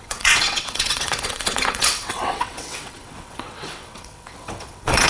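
Mountain bike front thru-axle being undone and pulled out of the fork: a run of light metallic clicks and rattles over the first two seconds, then a louder, brief thump and rustle about five seconds in as the wheel is taken out.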